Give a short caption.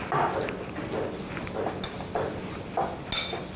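A spatula working thick mashed chana dal and jaggery in a glass bowl: soft scraping and squelching with several sharp taps of the spatula against the glass, some leaving a brief ringing.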